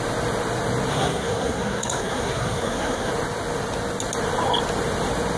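Sharp clicks of a laptop mouse button: a single click at the start, then a quick double click about one and a half seconds in and another about three and a half seconds in, over a low steady hiss with a faint hum.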